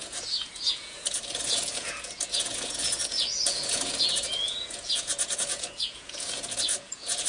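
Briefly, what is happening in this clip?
Cordless drill driving a toolpost drill spindle on a mini lathe to drill holes in a metal tube: the drill runs in spells.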